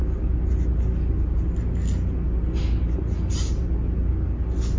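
A servo robot arm drawing a whiteboard marker across a whiteboard in a few short scratchy strokes, the loudest about midway, over a steady low hum.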